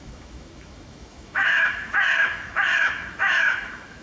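A crow cawing four times in a row, starting about one and a half seconds in, the caws about two thirds of a second apart.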